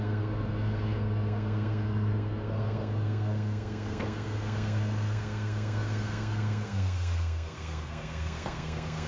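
Fishing boat's engine running steadily under way on the ocean, then throttled down about seven seconds in, its pitch dropping lower and less even, with wind and water noise underneath.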